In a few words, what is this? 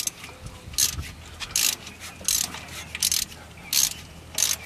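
ratchet wrench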